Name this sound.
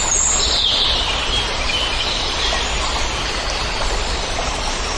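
bird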